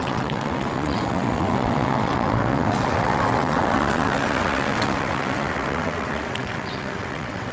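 A car passing along the street, its road noise swelling to a peak about three and a half seconds in and then fading.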